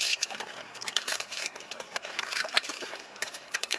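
Blue painter's tape crinkling and crackling as it is pressed down and trimmed with a razor blade over a motorcycle headlight, a quick irregular run of small clicks and crackles.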